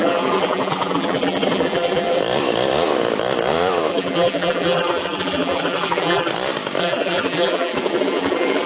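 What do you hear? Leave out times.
Ported Stihl 031 AV two-stroke chainsaw running at full throttle while cutting through a tree trunk.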